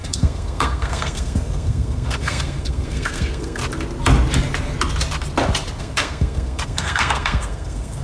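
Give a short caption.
Irregular plastic clicks and knocks as a 2017 Dodge Journey's front grille is handled and pressed into its clip tabs, with a few louder knocks spread through.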